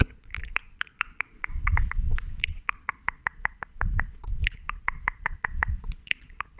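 Close-miked jade facial roller clicking quickly and regularly, several sharp clicks a second. Soft low rumbles of a hand moving past the microphone come and go.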